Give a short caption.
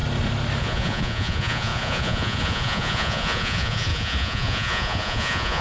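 Kubota KX040-4 mini excavator's diesel engine running while it handles a load on its forks.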